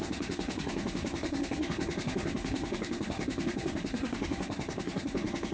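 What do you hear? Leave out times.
Helicopter rotor chop and turbine noise heard from inside the cabin, a steady fast pulsing with a hum underneath.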